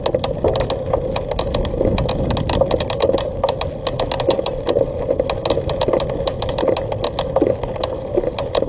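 Bicycle and its camera mount rattling while riding a dirt trail: quick, irregular clicks and ticks, several a second, over a low, steady rumble of tyres rolling on dirt.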